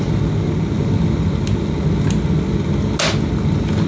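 Redmond glass electric kettle boiling a water-and-vinegar descaling solution with a steady low rumble, then its automatic switch clicks off sharply a little after three seconds in as the water reaches the boil.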